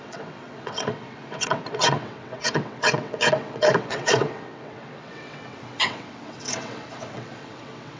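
A springer front end's steering stem being worked up into a motorcycle's steering neck: a quick run of about ten short scrapes and knocks, then two more a second or two later.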